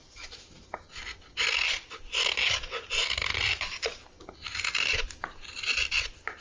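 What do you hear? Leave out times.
Carving knife shaving chips off a block of wood by hand.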